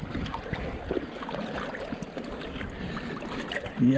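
Shallow seawater sloshing and splashing close to the microphone in a rock pool, with a steady run of small clicks and taps.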